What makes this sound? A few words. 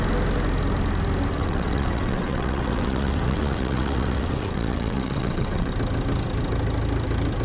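tractor engine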